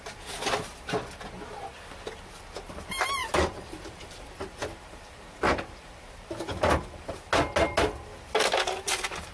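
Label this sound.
knocks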